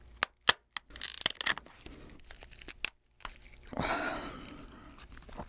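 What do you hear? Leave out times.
Steamed lobster tail being pulled apart by gloved hands: the shell cracks and snaps as the meat tears away.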